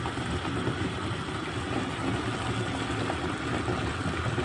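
Chicken breast in a cherry-tomato sauce simmering in a pan, with a steady soft bubbling.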